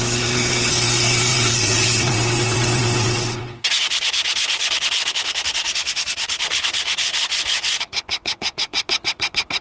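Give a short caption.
Sandpaper and a scraper worked over wooden chair parts in quick back-and-forth strokes, alternating with sandpaper held against a wooden spindle turning on a wood lathe, whose motor gives a steady low hum under the sanding.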